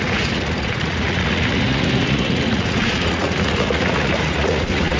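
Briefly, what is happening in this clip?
A steady low mechanical rumble, like a running vehicle engine, under a hiss of noise with scattered small clicks.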